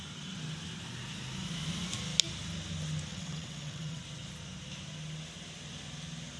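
Background road traffic: a steady low drone of vehicles running, with one sharp click a little under two and a half seconds in.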